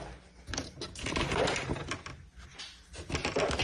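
Handling noise from a camera being picked up and repositioned by hand: bursts of rustling, taps and knocks, one cluster about a second in and another about three seconds in.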